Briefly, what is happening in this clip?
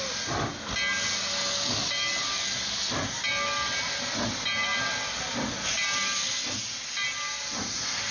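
Baldwin steam locomotive venting a loud, steady hiss of steam.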